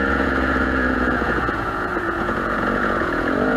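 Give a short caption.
KTM 300 two-stroke dirt bike engine heard from the rider's seat, revving up and down again and again as the throttle is worked on a rocky climb.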